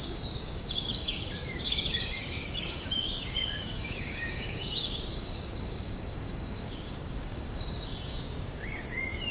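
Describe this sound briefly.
Several small songbirds singing and calling, with many short chirps and some fast high trills overlapping throughout, over a steady low background rumble.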